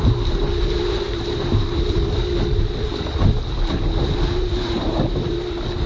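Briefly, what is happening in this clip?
Wind buffeting the microphone of a camera mounted on a foiling sailing dinghy, with water rushing and splashing past the hull.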